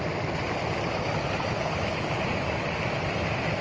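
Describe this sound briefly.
Mountain stream rushing over rocks: a steady, even wash of white water.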